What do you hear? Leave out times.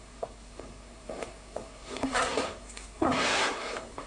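Wooden kerfing-plane body parts being handled and slid across a wooden workbench: a few light knocks.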